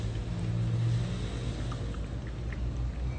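A sesame oil press (chekku) running, giving a steady low mechanical hum and rumble that swells a little about a second in, while pressed oil streams into a steel pot.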